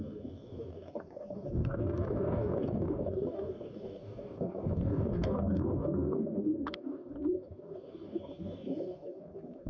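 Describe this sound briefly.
Scuba diver breathing on a regulator underwater.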